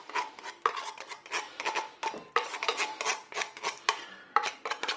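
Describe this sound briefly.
Metal spoon scraping sweetened condensed milk out of a tin can: a quick run of scrapes and clicks against the tin.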